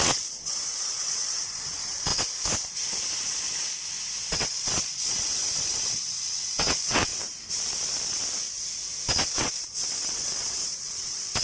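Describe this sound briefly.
A 6000 W fiber laser cutting machine cutting 5 mm aluminium sheet makes a steady high hiss.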